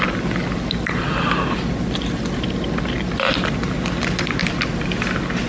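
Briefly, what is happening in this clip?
Glass cup with a bamboo lid and straw being handled.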